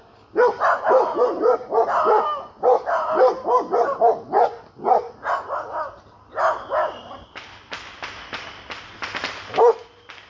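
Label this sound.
dog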